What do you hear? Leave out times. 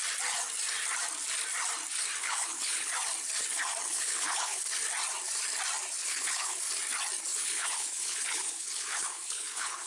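Gir cow being milked by hand into steel pails.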